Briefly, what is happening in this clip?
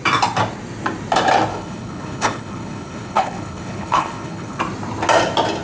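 Kitchenware clattering: pots, lids and utensils knocking and clinking at irregular intervals, with a few sharper clanks standing out.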